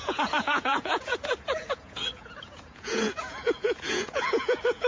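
Laughter in quick, rhythmic ha-ha bursts, loudest near the start and again near the end, with a louder cry about three seconds in.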